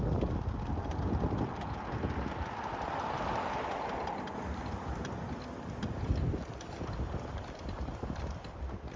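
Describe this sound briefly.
City street ambience with wind buffeting the microphone.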